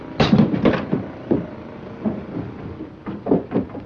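Footsteps and knocks on wooden boards as someone walks quickly across a cabin porch and floor. The loudest cluster of knocks comes about half a second in, followed by scattered, unevenly spaced steps.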